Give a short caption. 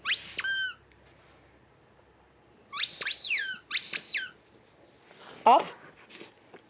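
A squeaky plush toy being squeezed, giving a run of high, shrill squeaks in two bunches, several dropping in pitch as they end.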